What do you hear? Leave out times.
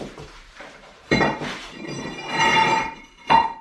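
A steel plate scraping and clanking against the concrete floor and the machine base as it is worked under a heavy lathe.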